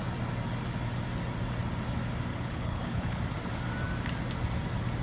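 A fire engine's engine running steadily with a low hum, a steady hiss over it, and a few faint clicks near the middle.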